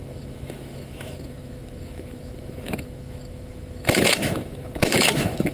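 Two shotgun shots about a second apart, each a sharp crack with a short ringing tail, fired at a passing dove.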